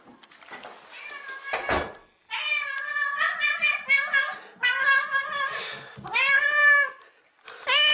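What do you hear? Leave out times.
A domestic cat meowing loudly and repeatedly.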